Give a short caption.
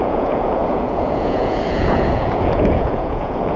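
Steady, loud rushing noise of water and wind, with scattered small clicks throughout.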